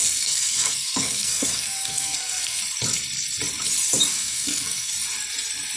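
Sliced calabresa sausage with onion and tomato sizzling steadily in an aluminium frying pan, stirred with a fork that scrapes and taps against the pan every second or two.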